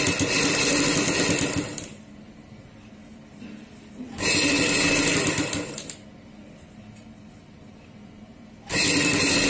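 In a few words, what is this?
sewing machine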